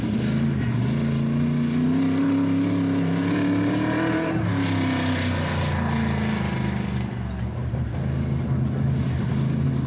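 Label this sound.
race car engine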